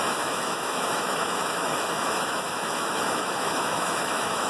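Heavy rain pouring down, a dense, steady hiss of the downpour.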